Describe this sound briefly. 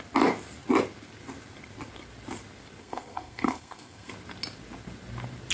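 Close-miked biting and chewing of a crisp pizza crust.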